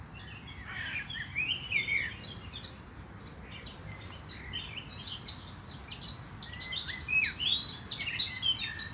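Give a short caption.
Several songbirds singing in bouts of quick chirps and trills, with short lulls between bouts, over a faint steady low background noise.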